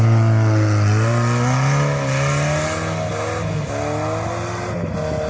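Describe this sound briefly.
Off-road SUV engine revving hard under load as it climbs a muddy slope, its pitch rising and falling with the throttle.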